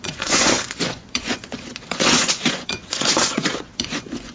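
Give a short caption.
Slime covered in metallic foil leaf being pressed and kneaded in a glass bowl: the foil crinkles and the slime gives many sharp crackles and pops.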